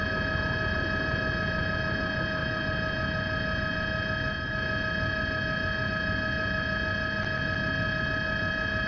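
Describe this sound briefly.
Steady mechanical drone: a low rumble under several constant whining tones, unchanging throughout.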